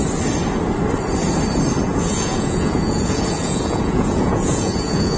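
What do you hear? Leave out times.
Steady rumble of a passenger train's ICF coaches rolling along the track past a station platform, heard from an open coach doorway.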